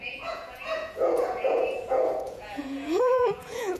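A dog whining and yipping in excitement, with a longer rising whine near the end.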